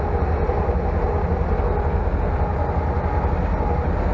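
Tractor engine running steadily as the tractor drives along, heard from inside the cab, a heavy low drone with a steady hum above it.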